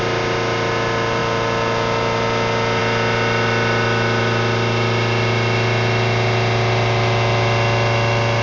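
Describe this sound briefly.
A droning soundtrack of many steady, sustained tones held together.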